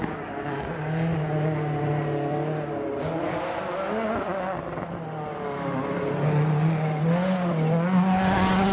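Rally car's turbocharged four-cylinder engine at full throttle, its note climbing and dropping several times with gear changes and lifts. It grows loudest about eight and a half seconds in as the car passes close.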